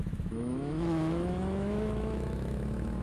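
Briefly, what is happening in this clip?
Car engine running with a loud, deep rumble.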